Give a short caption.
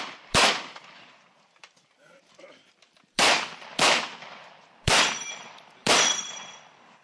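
Six handgun shots.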